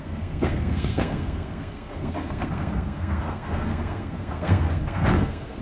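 Diesel-hauled train running, heard from inside a compartment: a steady low rumble with the wheels clacking over rail joints. There is a pair of clacks about a second in and a louder pair about five seconds in.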